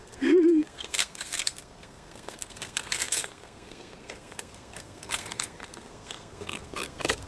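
Metal kitchen tongs clinking and rattling against each other in a fabric utensil case as they are handled and sorted, in scattered clusters of light clicks.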